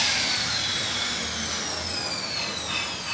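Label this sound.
motor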